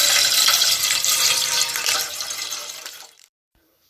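Milk pouring in a steady stream from a plastic packet into a stainless steel pot of milk, splashing, fading out about three seconds in.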